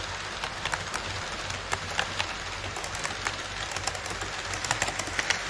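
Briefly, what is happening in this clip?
HO scale model trains running on KATO Unitrack: a rapid, steady clatter of wheels clicking over the track.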